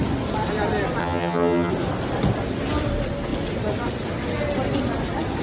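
Indistinct voices of people talking in a large, hard-floored terminal hall over a steady hiss.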